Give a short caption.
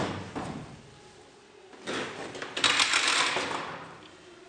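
Sheet-metal fluorescent light fixture housing being handled and turned over on a tabletop.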